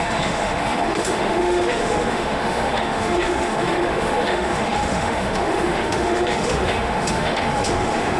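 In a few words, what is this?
metal lathe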